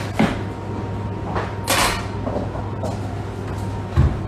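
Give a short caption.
A series of short knocks and clatters of things being handled and set down in a kitchen.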